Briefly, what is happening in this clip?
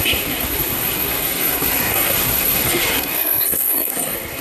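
Street traffic: vehicle engines and tyres passing on the road.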